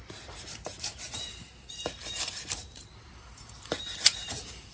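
A knife dicing grilled steak on a wooden cutting board: faint sawing and a few light, irregular taps of the blade on the board.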